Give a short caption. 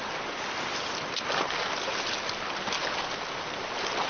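Steady rush of a shallow river running over stones, with splashes of feet wading through the water and many short, sharp splashes scattered throughout.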